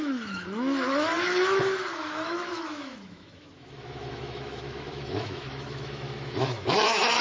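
Aston Martin Vulcan's V12 racing engine revving up and down as the car slides through a tight turn. About four seconds in, an Audi RS 5 DTM race car's V8 runs at low revs, then blips sharply up in revs near the end.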